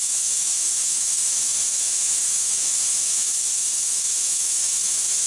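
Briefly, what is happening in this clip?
Chicken pieces sizzling steadily in hot oil in a frying pan: an even, loud hiss.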